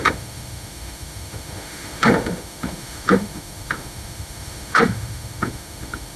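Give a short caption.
Beads of a playground abacus panel pushed by hand along their rails, clacking against each other and the rail ends.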